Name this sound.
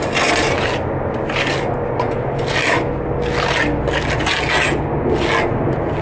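trowel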